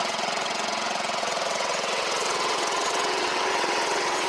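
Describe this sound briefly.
Vintage Wheel Horse garden tractor's small engine running steadily as the tractor is driven.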